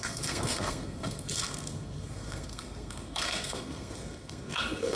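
Footsteps crunching and scuffing over rubble and broken plaster, with loose debris clattering underfoot and one sharper crack near the end.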